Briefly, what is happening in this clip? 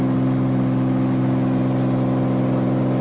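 Single-engine piston airplane's engine and propeller running steadily, heard from inside the cockpit as a loud, even hum.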